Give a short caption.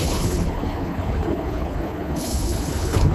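Class 150 Sprinter diesel multiple unit heard from inside: its underfloor diesel engine running with a steady low rumble. Several sharp knocks of interior doors come over it.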